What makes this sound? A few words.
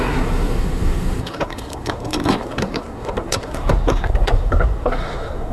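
car door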